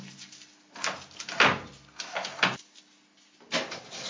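Several sharp metallic clunks and clacks as the lathe's controls and tooling are handled, then the manual Colchester 1800 lathe starts up near the end, its running noise building steadily.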